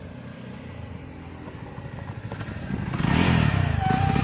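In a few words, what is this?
motorcycle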